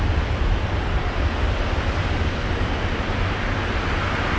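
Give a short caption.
Twin jet engines of a Boeing 767-300 at takeoff power during the takeoff roll.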